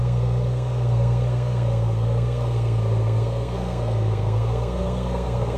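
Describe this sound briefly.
JCB 3DX backhoe loader's diesel engine running under load while the front loader bucket pushes soil, a steady low engine note that swells and eases as the load changes.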